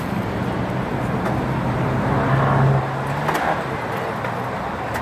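City road traffic, with one motor vehicle passing closer: its low engine hum swells to its loudest about two and a half seconds in, then fades.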